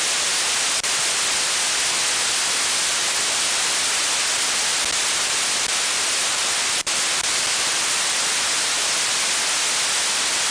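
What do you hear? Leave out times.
Loud, steady hiss of rushing wind and trail noise on the camera microphone as a mountain bike rolls fast down a dirt singletrack, with three brief dropouts.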